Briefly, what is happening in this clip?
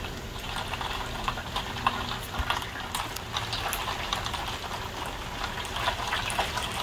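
Heavy rain falling, a steady wash of noise with many small ticks of drops striking.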